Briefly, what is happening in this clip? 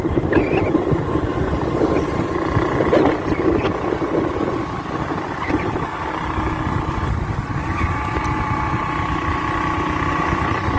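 Motorcycle running along a road as it is ridden.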